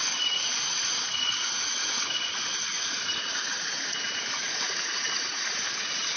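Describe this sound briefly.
Water flowing steadily along a small open channel, a continuous trickling rush.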